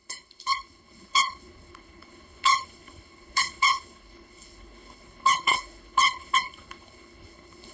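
Squeaker inside a plush dog toy squeaking as a dog bites down on it: about ten short squeaks at an uneven pace, several in quick pairs.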